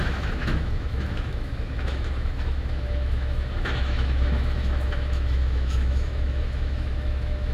Demolition of old house, traffic sound, Binaural recordings, Sony PCM D100+ Soundman OKM II